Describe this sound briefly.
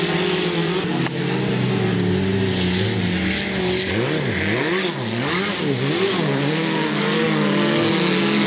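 Several autocross race cars' engines running hard around a dirt track, their overlapping engine notes rising and falling as the drivers rev, lift and accelerate.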